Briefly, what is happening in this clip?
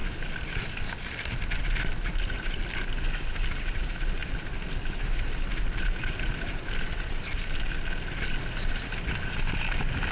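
Mountain bike riding fast over a dirt and gravel track: a continuous noise of tyres on the loose surface and wind buffeting the microphone, with the bike rattling and knocking over bumps now and then.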